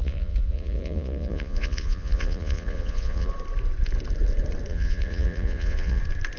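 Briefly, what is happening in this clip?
Underwater sound picked up by a camera held below the surface: a low, muffled rush of water with many small crackling clicks throughout.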